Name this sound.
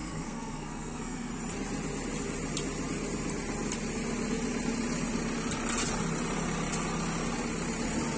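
backhoe loader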